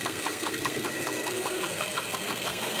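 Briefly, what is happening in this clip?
OO gauge model trains running on the layout's track: a steady motor whir and rolling wheel noise.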